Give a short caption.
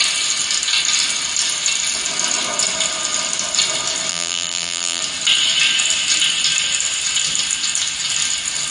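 Experimental noise performance played on amplified kitchen objects and popping candy: a dense fizzing, crackling hiss with faint steady high tones.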